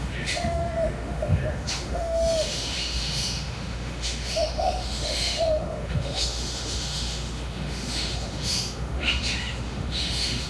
TropicalBirds-ElSalvador-EarlyMorning
Recorded early morning (5am) with iphone 11. Massaged a bit with Audition to clean up background ambient noise from street.